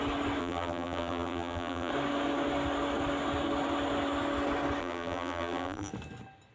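Steady whirring hum of a fan-like machine with a low steady tone, cutting off about five and a half seconds in and dying away to near quiet.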